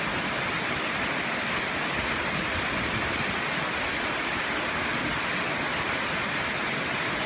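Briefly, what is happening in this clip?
Heavy rain pouring steadily onto wet paving and trees: an even, unbroken rush of downpour that keeps the same strength throughout.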